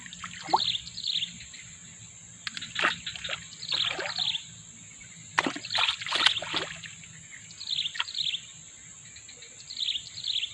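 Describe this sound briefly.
Shallow swamp water sloshing and trickling as hands pull tangled reeds out of it to free a snagged fishing line.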